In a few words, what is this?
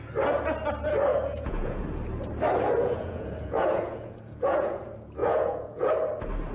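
dog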